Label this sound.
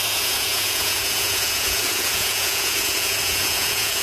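cordless drill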